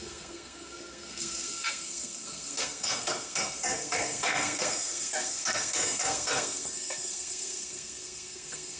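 Sharp metal-on-metal knocks, about a dozen in quick irregular succession starting about two and a half seconds in and lasting some four seconds, each with a short ring: steel fittings being tapped while they are fitted to the frame of a seam-welding machine.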